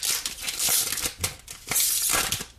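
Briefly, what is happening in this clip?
Foil wrapper of a Pokémon trading-card booster pack being torn open and crinkled.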